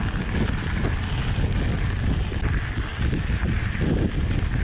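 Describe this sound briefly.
Wind buffeting the microphone over the rumble of a Trek Stache 29+ hardtail's tyres on dirt singletrack while it is ridden.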